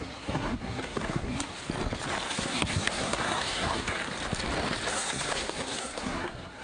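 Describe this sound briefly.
Footsteps crunching through deep snow at a steady walking pace, with wind buffeting the microphone.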